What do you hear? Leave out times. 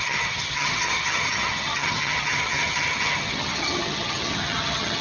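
Triangle nylon tea bag packing machine running.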